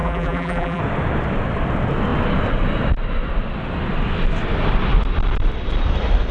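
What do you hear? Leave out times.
Boeing 747-8F freighter landing.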